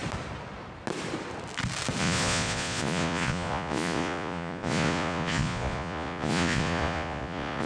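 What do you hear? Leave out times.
Aerial firework shells bursting in quick succession: a dense run of sharp bangs and crackles with a rushing hiss between them.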